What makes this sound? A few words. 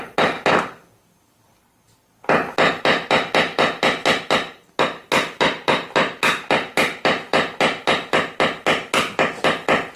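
hammer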